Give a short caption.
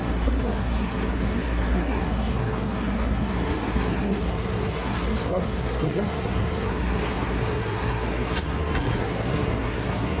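Carrier package air-conditioning unit running: a loud, steady whoosh of its fans with a low steady hum underneath.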